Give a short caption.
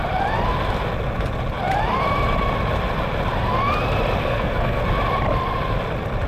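Motor whine of an RC car, gliding up in pitch again and again as it speeds up and dropping back as it slows, over a steady low rumble of its tyres on the road picked up by a camera mounted on the car.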